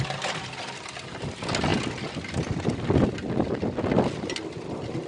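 Heavy hail shower: large hailstones pelting down in a dense, rapid clatter of impacts, loudest in the middle.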